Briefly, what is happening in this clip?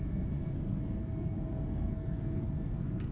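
Cabin noise of a Boeing 777-200ER climbing out after takeoff, heard from a window seat by the wing.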